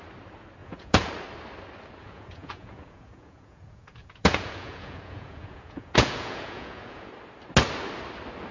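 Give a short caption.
Daytime aerial firework shells bursting in the sky.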